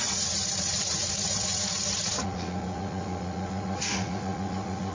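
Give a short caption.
Rice sizzling in a hot pan while a metal spoon stirs and scrapes it, clicking against the pan.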